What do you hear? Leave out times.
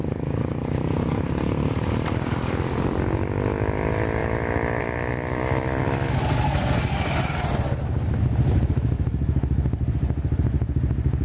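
Motorcycle engines running on a dirt road, a steady low rumble.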